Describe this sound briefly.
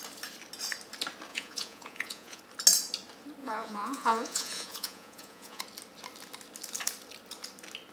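Tableware clinking through a meal: many light, irregular clicks and taps of utensils against bowls and food containers.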